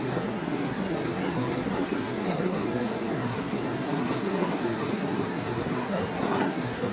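Inside a Metro-North M8 electric railcar running at speed: the steady rumble and rush of the wheels on the rails. One sharp click comes about six seconds in.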